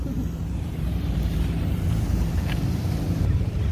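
Street ambience: a steady low rumble of vehicle traffic with a faint constant engine hum, and wind on the microphone.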